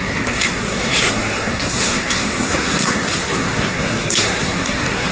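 Close-up mouth sounds of chewing rice and fish curry, with wet lip smacks and a few sharp clicks. Soft squelches come from fingers kneading rice on a steel plate.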